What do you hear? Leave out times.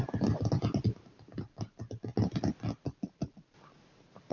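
Fingertips and nails tapping and scratching fast on a chair's leather upholstery, a dense flurry of quick clicks and scrapes.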